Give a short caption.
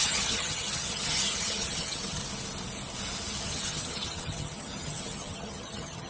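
Tomato and onion sauce sizzling in a hot non-stick frying pan as a spatula stirs it.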